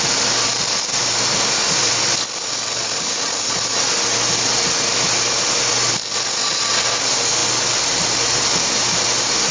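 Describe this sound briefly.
Small narrow-belt grinder running, with the epoxied handle scales of a neck knife pressed against the abrasive belt and ground flush: a steady grinding hiss over the motor's hum.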